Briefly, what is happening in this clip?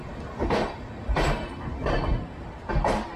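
Wheels of a Duronto Express coach running over rail joints and points, heard from the open doorway: a low rumble with about seven sharp clacks at uneven spacing.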